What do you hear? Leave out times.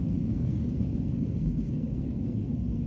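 Boeing 737 jet engines and runway rumble heard from the cabin over the wing during the takeoff roll: a loud, steady, deep rumble.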